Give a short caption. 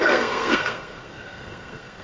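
Enduro motorcycle running, with several sharp knocks and scrapes.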